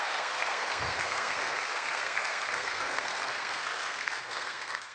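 Congregation applauding, a steady clapping that dies away near the end.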